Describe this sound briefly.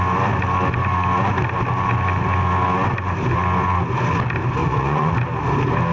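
Offshore racing powerboat's engine running at high speed, its note rising and falling as the boat rides the waves, over a rush of wind and water.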